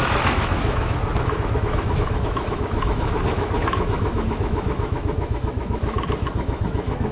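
Motorcycle being ridden on the road, its engine running under heavy wind buffeting on the microphone.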